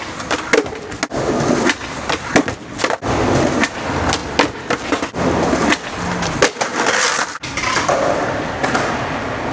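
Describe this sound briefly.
Skateboard on concrete: wheels rolling with repeated sharp clacks and knocks, and loud board pops and slaps from a frontside bigspin attempt down a ten-stair.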